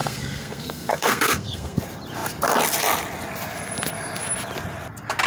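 Skateboard wheels rolling over concrete with a steady rumble. Sharp knocks of the board hitting the ground come twice about a second in and twice more around three seconds.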